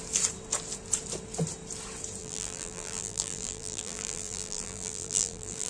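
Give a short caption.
Hands working a crumbly mix of barley flour and homemade leaven in a glazed clay dish: faint scattered rustles and small ticks, with a few louder short knocks. A faint steady hum runs underneath.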